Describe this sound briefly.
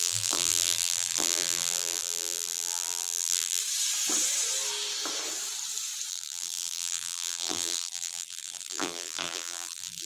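Marinated chicken pieces sizzling as they fry in hot oil and masala in a non-stick kadai, stirred with a spatula, with scattered scraping clicks.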